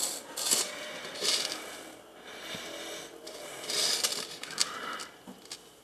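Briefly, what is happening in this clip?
A rubber spatula scraping and tapping as whipped frosting is scooped from its tub and spread across a cake layer: short, irregular clicks and scrapes.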